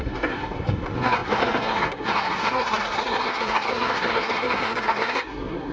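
A few handling clicks, then a steady rasping scrape of a file on the steel knife blank that lasts about three seconds and stops suddenly.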